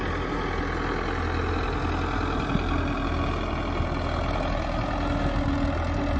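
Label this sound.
tractor engine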